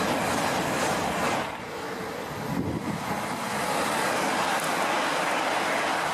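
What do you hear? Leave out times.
High-speed passenger trains passing at speed, one after another: the steady rush of wheels and air from an LNER Class 801 Azuma.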